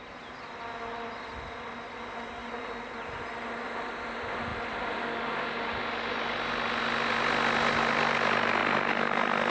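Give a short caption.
Mikado Logo 550SX electric RC helicopter flying a pass.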